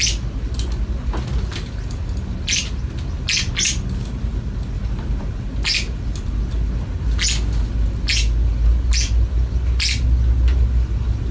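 Black-winged lovebirds giving short, sharp, high chirps, about ten at irregular intervals, some in quick pairs, over a steady low background hum.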